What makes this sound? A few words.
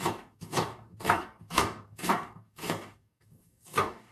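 knife chopping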